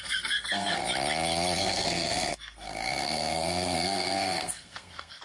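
Two long, wavering, low moaning calls, about two seconds each with a short break between them, each sagging slightly in pitch.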